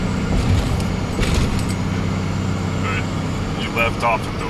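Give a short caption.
Vehicle cabin noise while driving.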